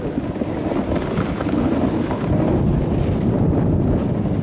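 Rushing wind rumble on an action camera's microphone, with a snowboard's edges scraping over packed, groomed snow during a downhill run.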